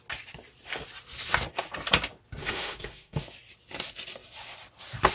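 Paper sheets rustling and flapping as the pages of a printed drawing set are turned over by hand, in short irregular bursts with a sharper rustle near the end.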